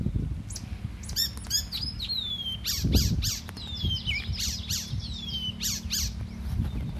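Birds chirping and calling, with quick sharp chirps and several falling whistles repeated one after another, over a steady low rumble.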